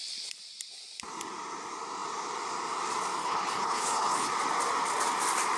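Canister gas camping stove being lit: a thin hiss of gas from the open burner, a few sharp clicks, and on the last click the burner catches and settles into a steady rushing roar that grows louder.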